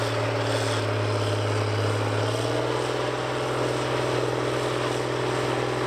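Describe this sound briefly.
International 4186 four-wheel-drive tractor's turbocharged diesel engine running steadily under load as it pulls a field cultivator through tilled soil.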